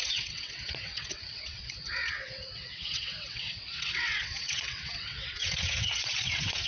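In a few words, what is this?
parakeet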